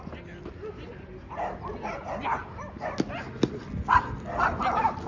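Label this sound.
dog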